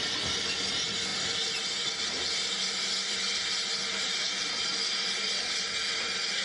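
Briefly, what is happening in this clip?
Narrow-gauge steam locomotive letting off steam.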